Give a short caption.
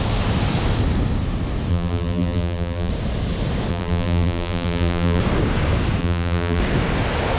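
Strong storm wind buffeting the microphone over the steady rush of Baltic Sea surf breaking on the shore.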